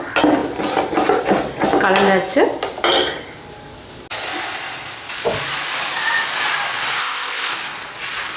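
Ladle stirring dosa batter in a steel pot, scraping and clinking against the sides. About halfway through, a steady sizzle as batter spreads on a hot tawa, with a single knock of the ladle.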